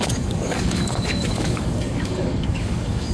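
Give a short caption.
A few light clicks and knocks from a steel bike cargo trailer being handled and wheeled into place behind a bicycle for hitching.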